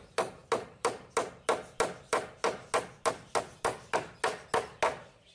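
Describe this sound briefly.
Hammer driving nails into wooden stair formwork boards.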